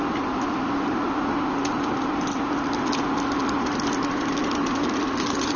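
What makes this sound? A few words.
cooktop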